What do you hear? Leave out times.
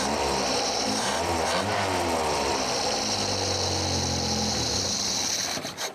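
A machine runs loudly and steadily.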